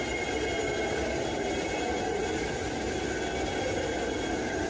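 Orbital sander running steadily, sanding body filler, with a faint high whine over its even hiss.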